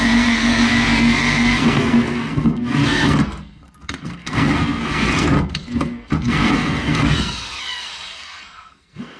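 A hand drill cuts a 3.5-inch hole through the pickup's steel bed floor with a hole saw. It runs steadily for the first two seconds, then starts and stops in short runs as the cut finishes. It winds down with a falling whine about eight seconds in.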